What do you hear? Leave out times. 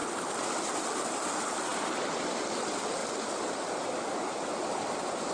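Small rocky mountain creek rushing over stones, a steady wash of water.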